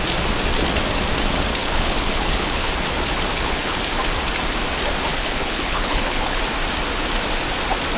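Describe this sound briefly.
Heavy rain pouring steadily, a dense, even hiss of rain hitting the ground, roofs and pavement, with a few sharper drop ticks.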